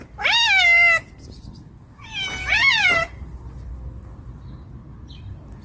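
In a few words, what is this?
cat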